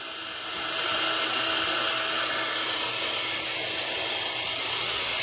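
Pneumatic angle die grinder running steadily: a loud, high hiss with a faint whine, starting suddenly and getting a little louder about half a second in.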